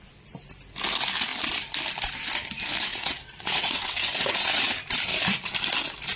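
Clear plastic jewellery packets crinkling as hands rummage through them, starting about half a second in, with two brief pauses.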